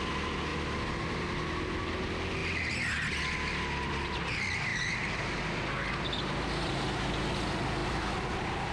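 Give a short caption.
Go-kart engine heard on board, its pitch climbing steadily along each straight and dropping away into the corners, again and again. Several short noisy bursts break in along the way.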